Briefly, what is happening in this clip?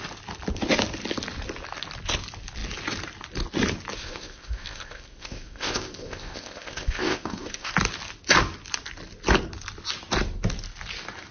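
Hands kneading, folding and stretching glossy slime mixed with clay, giving a dense run of small crackles and pops as trapped air breaks out of the slime.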